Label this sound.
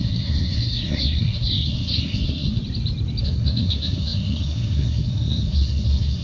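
least bittern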